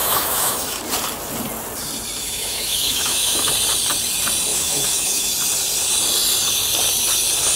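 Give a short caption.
Water spraying from a hose nozzle in a steady hiss, rinsing an outdoor HVAC coil.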